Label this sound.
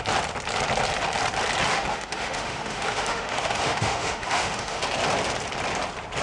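plastic wrap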